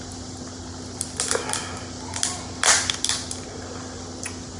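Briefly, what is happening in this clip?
Cooked crab shells being cracked and pulled apart by hand: a scattered run of sharp cracks and snaps.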